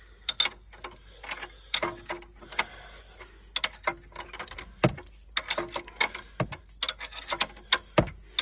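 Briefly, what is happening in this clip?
Ratcheting spanner clicking in irregular runs of quick ticks, with a few louder knocks, as it winds off the nut on a suspension arm bush bolt.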